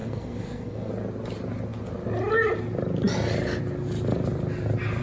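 F2 Savannah cat purring steadily as she rubs and headbutts, with one short meow that rises and falls about halfway through and a single sharp tap just after it.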